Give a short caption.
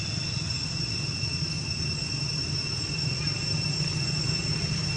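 Cicadas droning in one unbroken high-pitched tone, over a low steady rumble.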